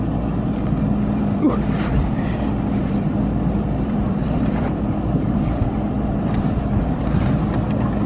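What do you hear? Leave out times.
Steady low hum.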